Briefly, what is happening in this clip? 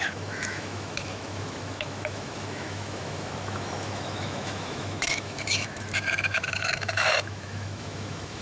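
Metal spoon clinking and scraping against a stone mortar and pestle and a clay dish as crushed shallots are scooped out. Scattered single clicks come first.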